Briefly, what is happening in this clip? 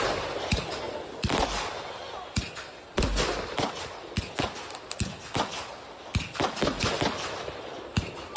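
Fireworks display.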